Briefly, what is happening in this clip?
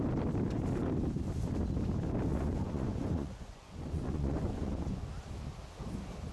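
Wind buffeting the microphone.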